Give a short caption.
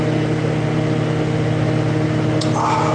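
Steady electrical hum with a faint fan-like whir underneath, even and unchanging throughout.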